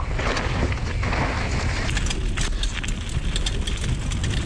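Mountain bike rolling fast down a dirt forest trail: wind buffeting the camera microphone over the tyre noise, with many short rattling clicks from the bike over the bumps, more of them from about halfway through.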